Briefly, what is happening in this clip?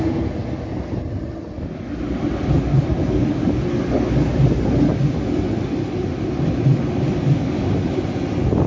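ICE high-speed trains passing close by: a steady rumble of wheels on rails with a rhythmic clatter as the wheelsets cross the rail joints.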